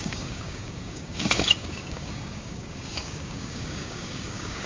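A brief rustle ending in a sharp click about one and a half seconds in, with a few faint ticks over quiet background hiss: handling noise from someone moving beside fishing tackle.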